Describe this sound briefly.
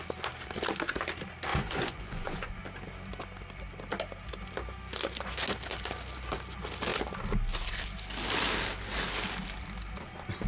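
Plastic shrink wrap being torn and crumpled off sealed trading-card boxes: irregular crinkling and crackling with sharper snaps throughout.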